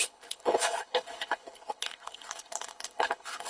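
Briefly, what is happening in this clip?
Bosch cordless drill spinning a wooden mug while sandpaper is held against it.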